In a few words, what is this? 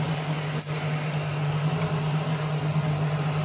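machine hum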